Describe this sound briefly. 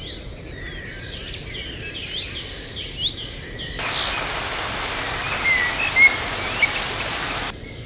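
Many birds chirping and singing at once, overlapping short calls and quick whistles.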